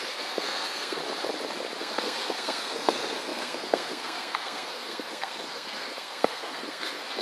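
Sea water washing and splashing at the shore: a steady rush with many small sharp splashes through it.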